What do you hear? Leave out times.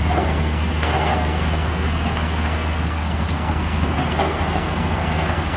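Diesel dump truck engine running steadily while the hydraulic hoist tips the loaded bed and the dirt slides out.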